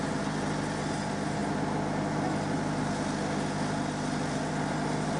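A loud, steady machine-like hum under a constant hiss, starting abruptly and holding unchanged throughout.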